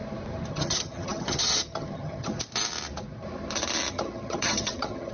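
Wire-feed (MIG) welder tack-welding sheet-steel tabs onto a car hood: about five short bursts of arc noise, each under half a second, with brief pauses between them.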